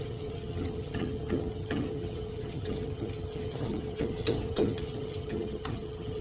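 Silicone spatula mixing a thick spice paste in a cut-glass bowl: irregular soft clicks and scrapes against the glass, a few sharper ticks about three and a half to four and a half seconds in, over a steady low hum.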